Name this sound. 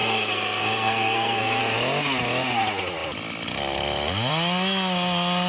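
chainsaw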